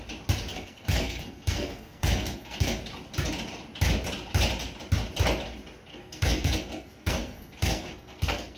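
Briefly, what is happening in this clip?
Boxing gloves repeatedly punching a sideways double-end bag (kangaroo bag): a steady stream of sharp thuds, often in quick combinations of two or three, with brief lighter spells between.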